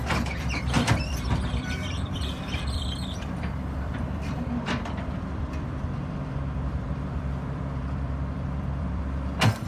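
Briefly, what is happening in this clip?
Cat E110B hydraulic excavator's diesel engine running steadily while it digs soil. Sharp metallic clanks from the bucket and boom are scattered through.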